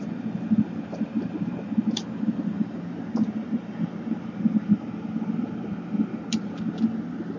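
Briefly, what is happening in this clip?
Steady low background rumble, with a few light clicks of small hand tools and wire ends handled on a workbench, scattered through.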